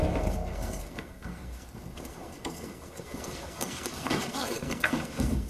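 Footsteps of a person in hard-soled shoes walking quickly across a hard floor in a quiet room, irregular steps in the second half. At the start a loud bang rings out and dies away over about a second.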